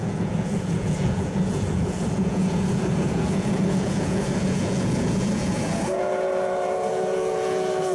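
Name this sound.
steam train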